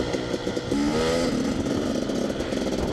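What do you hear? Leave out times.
Dirt bike engine running as it is ridden along a trail.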